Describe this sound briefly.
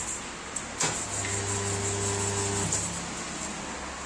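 Electric tyre-changing machine working a motorcycle tyre's bead over the rim.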